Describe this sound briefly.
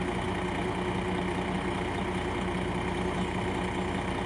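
A 2001 MCI D4000 coach's Detroit Diesel Series 60 inline-six diesel running at a steady engine speed, heard from inside the passenger cabin.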